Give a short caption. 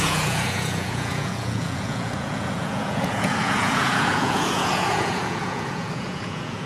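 Road traffic going by.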